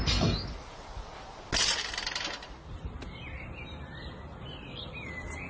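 A single loud, sharp crack about one and a half seconds in, after a softer knock just before half a second in, then birds chirping.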